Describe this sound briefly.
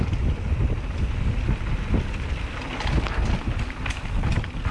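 Steady wind rushing over the microphone of a mountain biker's camera while riding downhill, mixed with the rumble of tyres rolling over dirt and gravel.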